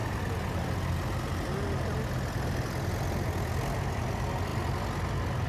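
Engines of a line of classic farm tractors running steadily as they drive slowly past one after another.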